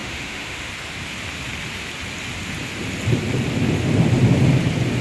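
Heavy rain falling steadily, with a low rumble of thunder coming in about three seconds in and growing louder toward the end.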